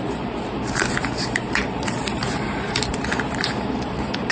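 Small plastic toy pieces from a Kinder Joy egg being handled: a few sharp, light clicks and faint rustling, loudest about a second in and again just before two seconds.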